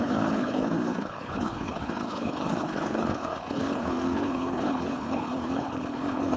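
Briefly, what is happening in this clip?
KTM 300 EXC two-stroke enduro motorcycle engine being ridden, its pitch rising and falling as the throttle is worked, with a few sudden brief throttle cuts.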